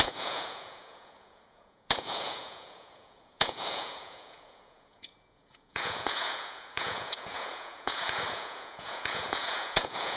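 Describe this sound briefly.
Semi-automatic pistol shots with echoing tails.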